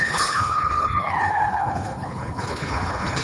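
Big Thunder Mountain Railroad mine-train roller coaster running through a dark stretch, a rumble of the train under long, high squeals that slide slowly up and down in pitch.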